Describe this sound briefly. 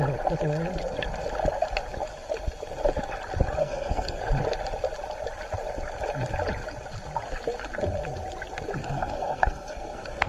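Underwater sound heard through a submerged camera: a diver's exhaled air bubbling and gurgling, with scattered clicks and knocks throughout.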